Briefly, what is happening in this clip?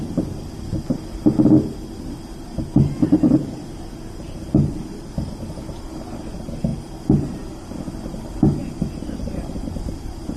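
Fireworks shells bursting in the distance.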